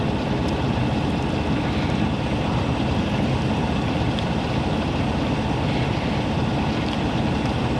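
Steady low mechanical drone, like an engine running at idle, with a few faint clicks of chewing on top.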